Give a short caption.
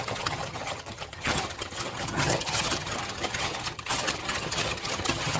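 Brown paper wrapping around a flower bouquet crinkling and rustling as it is unwrapped and handled by hand.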